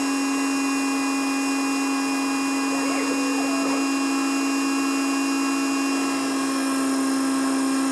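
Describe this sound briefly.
Unimat mini CNC lathe running.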